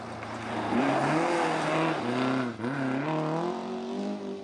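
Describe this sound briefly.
Rally car engine accelerating hard, its note climbing.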